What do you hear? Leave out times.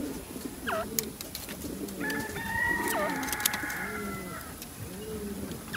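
Grey francolin giving soft, low clucking calls, almost continuous and faint.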